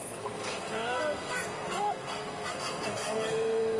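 Cabin noise of a moving bus: a steady road and engine rumble, with a steady whine coming in about three seconds in. Brief fragments of passengers' voices are heard in the first half.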